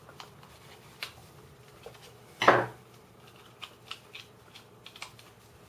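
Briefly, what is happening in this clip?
Scattered small clicks and taps of 3D-printed plastic puzzle pieces being handled and pushed into place with a screwdriver.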